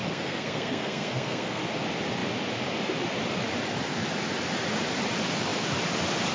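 Mountain stream rushing over rocks and small cascades: a steady rush of water that grows slightly louder about halfway through.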